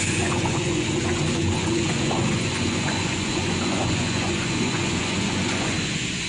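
Industrial paddle mixer running: its motor and paddle shaft turning in the stainless-steel trough make a steady churning rumble with a constant hum. The low rumble weakens near the end.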